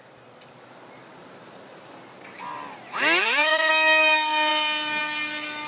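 Electric motor and propeller of a foam SU-47 Berkut R/C park jet spooling up to full throttle about three seconds in, a fast-rising whine that then holds steady and high. The whine slowly fades and drops a little in pitch as the plane is hand-launched and flies away.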